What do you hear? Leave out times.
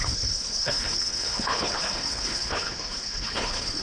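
Steady, high-pitched drone of tropical insects.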